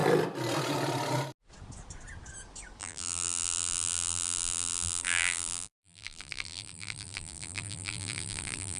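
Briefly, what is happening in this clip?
A string of short animal-sound clips.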